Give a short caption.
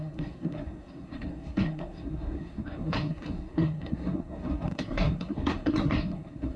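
Irregular sharp clicks and knocks of hard plastic as hands work at the parts of a Nerf toy blaster to take them off, about eight clear ones, over a low steady hum.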